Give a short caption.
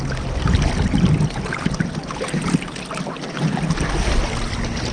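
Lake water sloshing and splashing around a wakeboarder floating at the surface, close to the microphone.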